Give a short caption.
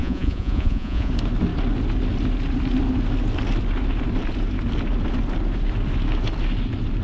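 Bicycle tyres rolling over a gravel trail: a steady crunching crackle of small stones, with a low wind rumble on the microphone.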